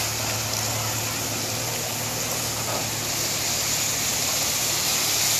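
Diesel engine of the tractor hauling the trolley running steadily with a constant low hum, an even rushing noise over it.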